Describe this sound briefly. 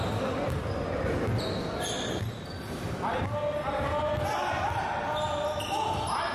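A basketball bouncing on a hardwood court, with scattered impacts, in a large indoor sports hall.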